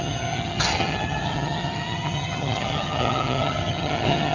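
A train pulling out of the station and accelerating, with a whine that rises steadily in pitch. There is a sharp click about half a second in, and a few low thuds near the end.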